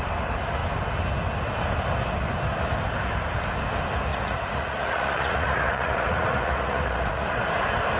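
Antonov An-225 Mriya's six turbofan engines running at taxi power as the aircraft rolls and turns on the runway: a steady jet noise with a heavy low rumble, turning a little brighter about halfway through.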